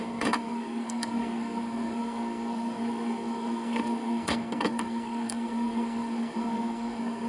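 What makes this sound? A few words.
metal tapping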